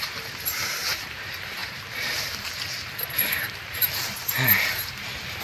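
A hiker breathing hard while climbing a steep trail, with soft rhythmic breaths a little over a second apart close to the microphone. A brief vocal sound comes about four seconds in.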